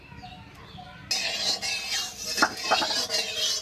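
Spatula stirring and scraping mustard oil around an aluminium kadai. From about a second in, a loud steady hiss runs under the scrapes.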